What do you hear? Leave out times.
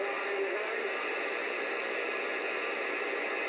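Uniden Bearcat CB radio receiving on AM, its speaker putting out steady static hiss between transmissions.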